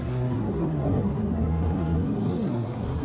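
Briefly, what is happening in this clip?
A BMW M4's twin-turbo straight-six accelerating away from a slow corner.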